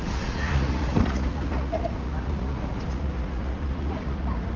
bus is leaving without man